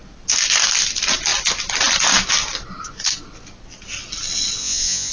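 Tiny plastic diamond-painting drills poured into a small plastic tray: a dense rattling of many little beads for about two seconds, a single sharp click, then a softer, hissing rustle near the end.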